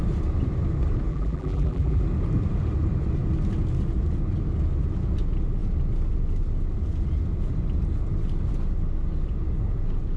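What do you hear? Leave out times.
Boeing 747-400 landing rollout heard from inside the cabin at a window seat behind the wing.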